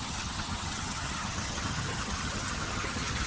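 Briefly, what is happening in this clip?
Small rocky stream flowing, a steady rush of running water.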